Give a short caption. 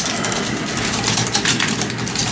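Typing on a computer keyboard: a steady run of quick key clicks.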